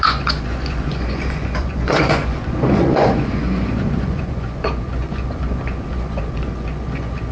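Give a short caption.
Scattered sharp clicks and taps of a red bottle being handled over a mixing bowl.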